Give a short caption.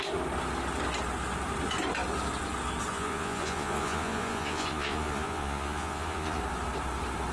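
Caterpillar 320D hydraulic excavator's diesel engine running steadily under load as it digs and lifts wet mud.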